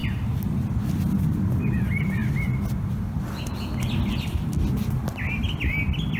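Birds calling in three short runs of quick, wavering high chirps, about one and a half, three and a half and five and a half seconds in, over a steady low rumble.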